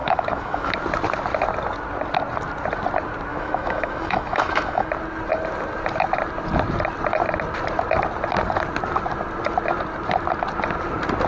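Mountain bike rattling along a rough single track strewn with bark and leaf litter: frequent irregular clicks and knocks from the bike jolting over the ground, over a steady rush of the tyres rolling on the trail.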